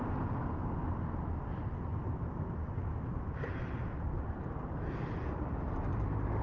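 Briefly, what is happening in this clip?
Road traffic noise heard from a bicycle on a city street, a steady rush of passing cars and road noise.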